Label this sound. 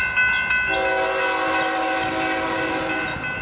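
train horn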